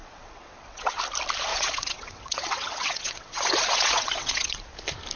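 Water splashing and sloshing close to the microphone in two crackly bursts, the first starting about a second in and the second, louder one after a brief gap.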